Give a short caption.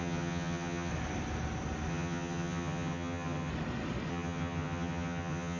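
Steady engine and road noise inside a car's cabin while driving at a steady speed.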